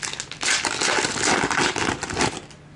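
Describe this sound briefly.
Panini trading-card packet being torn open and its wrapper crumpled.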